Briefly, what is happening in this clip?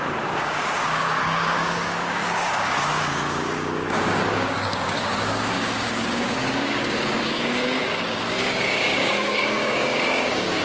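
1966 Chevrolet Chevelle SS's V8 engine and exhaust accelerating away, the engine note rising again and again as the car pulls off and drives down the road.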